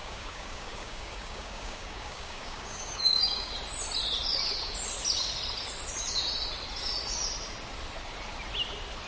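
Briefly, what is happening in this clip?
Nature ambience.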